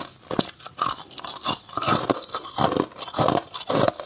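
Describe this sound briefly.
Hard ice cubes being bitten and chewed, a rapid run of crisp crunches, picked up close by a clip-on microphone.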